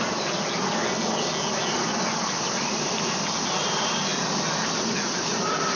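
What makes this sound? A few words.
outdoor ambience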